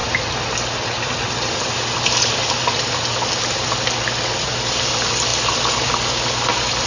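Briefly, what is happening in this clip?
Cornstarch-coated chicken wings deep-frying in hot oil in a wok.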